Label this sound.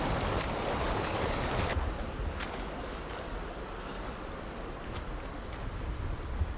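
ambient noise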